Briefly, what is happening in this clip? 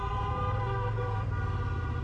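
A vehicle horn sounds over the low running of a Yamaha Ténéré 700's parallel-twin engine, which has its exhaust dB killer removed.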